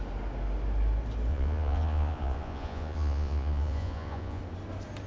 hamburg dammtor, track - ICE train arriving, station ambiance
hamburg dammtor station, train to berlin arriving at track 4
Hamburg, Germany, 21 August, 19:00